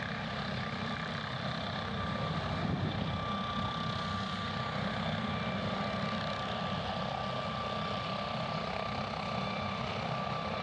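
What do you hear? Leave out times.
MD 902 Explorer NOTAR police helicopter running, its twin turboshaft engines giving a steady high whine over the rotor noise, as it hovers low, settles onto the grass and keeps running on the ground with the rotor turning. The sound stays loud and even.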